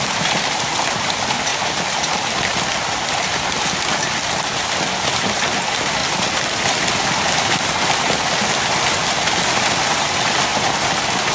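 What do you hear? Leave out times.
Heavy downpour: a steady hiss of rain falling on a lawn and trees, with sharper ticks of nearby drops through it.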